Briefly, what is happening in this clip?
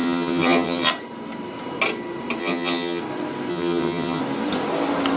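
A handful of short, sharp metallic clinks and taps as a stainless steel exhaust pipe and a welding torch are handled.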